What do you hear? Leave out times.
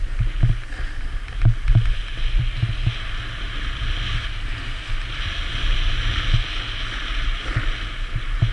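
Wind buffeting an action camera's microphone during a run down a ski slope, a steady low rumble.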